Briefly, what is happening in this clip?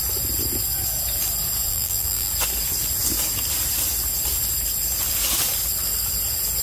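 Forest ambience: insects droning steadily in several high tones over a low rumble, with a few sharp clicks here and there.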